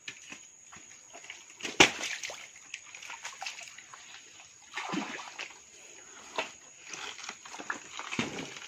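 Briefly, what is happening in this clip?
Splashing and squelching in shallow muddy water, with irregular rustling and snapping of leaves and plant stems.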